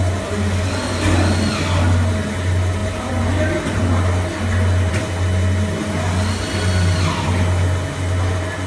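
Enclosed fiber laser marking machine running while it marks text onto a metal card: a loud, steady low hum that dips briefly about once a second, with a faint steady higher tone above it.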